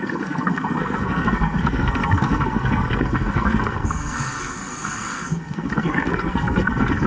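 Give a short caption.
Scuba diver breathing through a regulator underwater. Three long gurgling rushes of exhaled bubbles alternate with shorter quieter spells in which a steady high hiss comes through.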